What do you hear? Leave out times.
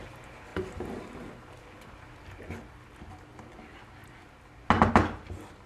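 Hot water bubbling and sizzling in a frying pan of toasted rice and vermicelli, fading slowly, while a wooden spoon stirs it and knocks lightly against the pan now and then.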